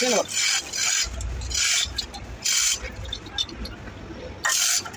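Short scraping, rasping sounds repeating about every second, from the heavy metal gearbox housing being worked into position against the engine. A brief voice is heard at the very start.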